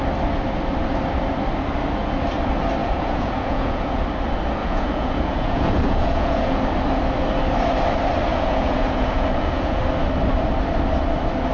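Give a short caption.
JR East E231 series 800-subseries commuter train with Mitsubishi IGBT VVVF traction equipment running between stations, heard inside the car: a steady traction-motor and inverter whine over the rumble of the wheels on the rails.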